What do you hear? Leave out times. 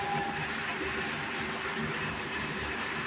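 A 5 hp capacitor-less single-phase induction motor running steadily just after being switched on at its starter: a continuous even hum with steady whine tones.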